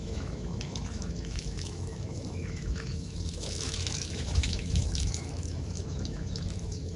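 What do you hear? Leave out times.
Water splashing and dripping from a homemade camping shower fed from a water canister, an irregular crackle of drops over a steady low rumble.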